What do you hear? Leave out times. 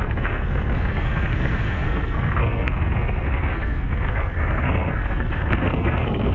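Strong storm wind buffeting the microphone, a loud, steady low rumble, over the wash of rough surf.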